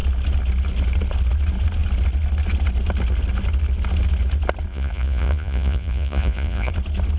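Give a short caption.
Flexwing microlight's rear-mounted engine and pusher propeller running at taxi power with a low, continuous drone that dips briefly a few times. The engine is running rough, missing a lot at anything below full throttle.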